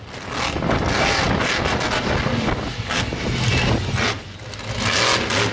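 Monster truck engine running hard, its noise surging and dropping several times, with the loudest surge a little past five seconds in.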